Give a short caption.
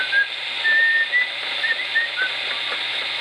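A generic Chicago Electric rotary tool running steadily while boring a hole through a rubber stopper turning in a lathe, with a person whistling a wandering tune over it.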